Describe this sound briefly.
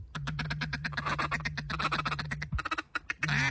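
Duck quacking in long, rapid strings of calls, several runs broken by short pauses.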